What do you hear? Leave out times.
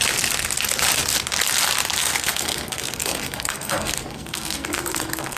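Thin clear plastic packaging crinkling and crackling as hands handle a LEGO set's bagged instruction book and sticker sheet.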